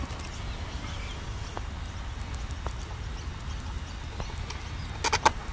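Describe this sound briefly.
Scattered light clicks and taps of a plastic RC car body shell being handled and fitted onto the chassis.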